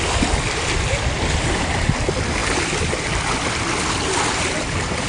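Small waves lapping and washing over a pebble beach at the water's edge, with a steady low rumble underneath.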